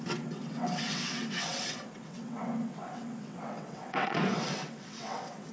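Pine board being handled, rubbing and shifting, with one sharp knock about three and a half seconds in as it is set down on the planer's steel table. A faint low hum sits underneath.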